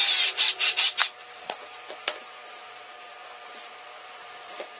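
Cordless drill boring a small hole into a walnut block: the bit cuts for about half a second, then four short bursts of drilling about a second in, followed by two light knocks.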